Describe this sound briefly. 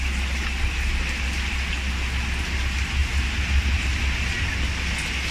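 Steady rain falling on a wet street and pavement, an even hiss of drops splashing into puddles, over a steady low rumble.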